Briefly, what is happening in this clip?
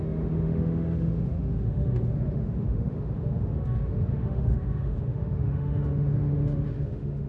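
Skoda Octavia RS engine heard from inside the cabin while driven hard on a race track, its note rising and falling with the throttle.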